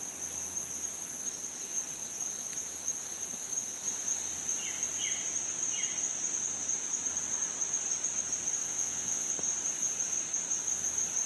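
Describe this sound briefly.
Steady, high-pitched insect chorus: a continuous shrill drone that never breaks.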